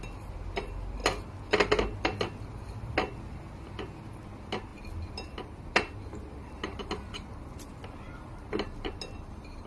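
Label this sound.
spoon and bowl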